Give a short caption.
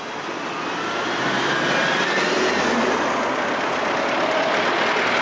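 Street ambience of light city traffic.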